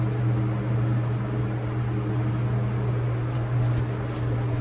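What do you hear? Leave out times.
Steady low electric-motor hum, consistent with a tumbler cup turner spinning a freshly resin-coated cup.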